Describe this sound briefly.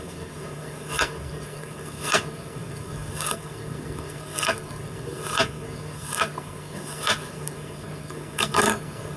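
Kitchen knife knocking on a wooden cutting board while cutting garlic cloves.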